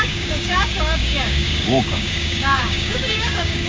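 Men's voices talking over the steady low hum of an idling truck diesel engine.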